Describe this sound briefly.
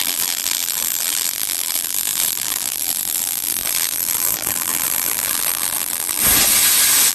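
Laser cutting machine cutting 0.2 mm spring steel.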